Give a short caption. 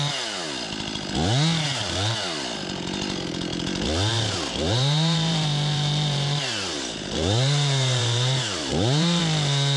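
Stihl MS 261 C-M two-stroke chainsaw revving up and dropping back to idle over and over in short bursts. It is nibbling relief cuts into the back of an ice-bent birch spring pole to release its tension.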